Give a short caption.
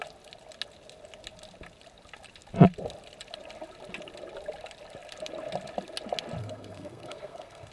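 Underwater sound at a snorkeler's camera.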